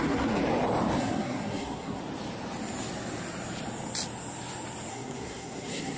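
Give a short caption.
A motor vehicle passing on a road.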